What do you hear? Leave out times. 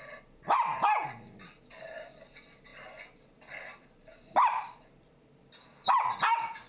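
Dog barking and howling in repeated bouts, many of the calls sliding down in pitch, with short pauses between bouts.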